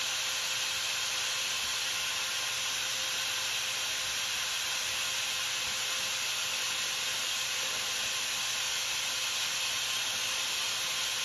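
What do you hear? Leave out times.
Flat hand file rubbing steadily against a brass slug spinning in a chuck, over the steady hum of the small motor that drives it.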